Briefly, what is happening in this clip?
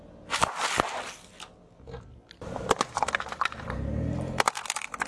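A car tyre rolling over and crushing hollow plastic objects such as bottles and plastic mugs, in several separate spells of cracking, snapping and crunching with short pauses between them.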